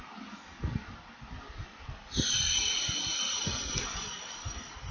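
Irregular low, dull thumps. A high, steady whine made of several tones comes in about two seconds in and stops just before the end.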